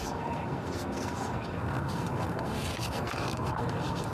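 Picture-book pages being turned by hand: faint paper rustling with a few soft clicks.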